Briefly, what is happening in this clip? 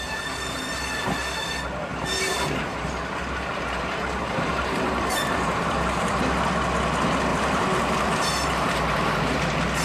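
Class 42 Warship diesel-hydraulic locomotive D832 'Onslaught', with twin Maybach engines, drawing slowly past with a high metallic squeal coming and going from the wheels, its engine sound growing as it comes close.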